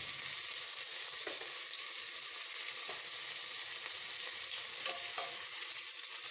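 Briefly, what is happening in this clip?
Sliced onions sizzling in hot mustard oil in an aluminium pressure cooker, a steady frying hiss.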